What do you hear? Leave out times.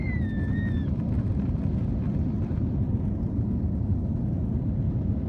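Airbus A321 cabin noise during the takeoff roll: a loud, steady rumble of the jet engines at takeoff power and the wheels running on the runway.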